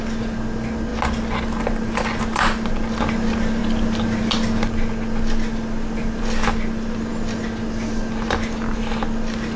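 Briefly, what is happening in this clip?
A handful of sharp, separate clicks and taps as a quartz watch movement is handled and clamped in a metal movement holder, over a steady low hum.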